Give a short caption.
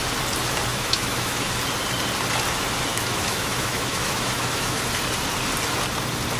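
Steady rain falling, an even, dense patter with a few faint single drop ticks.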